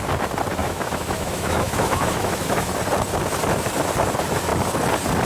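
Wind buffeting the microphone on the open deck of a Pershing 70 motor yacht at speed, over the steady rush of its churning wake and its twin engines.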